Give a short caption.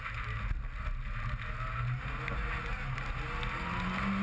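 Suzuki Swift rally car heard from inside the cabin, its engine working hard with the pitch rising and falling through the stage. Underneath is a steady hiss of tyres and spray on a wet road.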